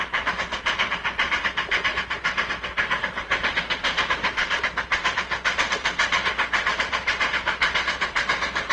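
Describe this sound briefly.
Sierra Railway No. 28, a 2-8-0 steam locomotive, working hard up a grade with a quick, even exhaust beat.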